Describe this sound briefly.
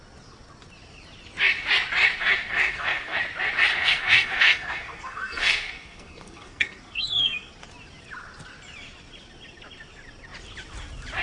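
Palm cockatoos calling.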